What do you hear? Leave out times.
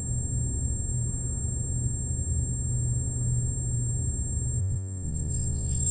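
Steady low rumbling drone with faint thin high tones above it, part of a designed soundtrack.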